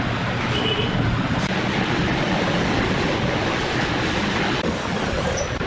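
Steady rushing background noise, with a few faint, brief high squeaks about half a second in and near the end.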